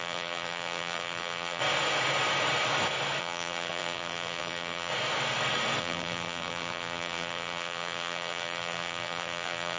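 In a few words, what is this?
milling machine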